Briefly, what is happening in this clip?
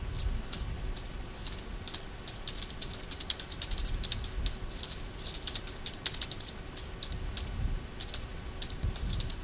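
Computer keyboard typing in quick runs of key clicks with short pauses between them, as a passage of text is typed out. A few low thumps come now and then under the clicks.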